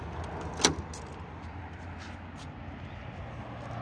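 A single short, sharp click at the car's freshly shut boot lid and lock, about a second in, over a steady low background hum.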